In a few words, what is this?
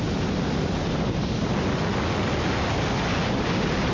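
wind noise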